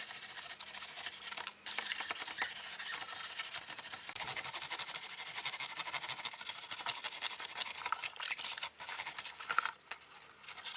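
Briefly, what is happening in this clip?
A scouring pad scrubbed back and forth over an M16-style rifle submerged in a basin of water, with the water sloshing. The scrubbing runs on in quick strokes with a few short pauses.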